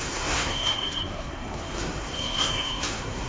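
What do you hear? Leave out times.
Cricket chirping.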